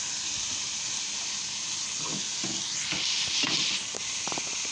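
Sliced onions sizzling in hot oil in a kadai while being stirred, being lightly sautéed to take off their raw smell. Several knocks and scrapes of the stirring spoon against the pan come in the second half.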